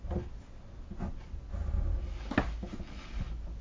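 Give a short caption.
Scattered soft knocks and clicks of small objects being handled and set down, over a low steady hum.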